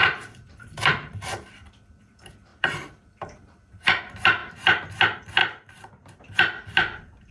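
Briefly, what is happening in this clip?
Knife chopping an onion on a wooden chopping board.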